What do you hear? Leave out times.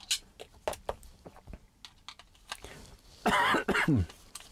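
Small irregular clicks and taps of a hand screwdriver working screws and handling hard plastic parts on a Tamiya MF-01X plastic RC chassis.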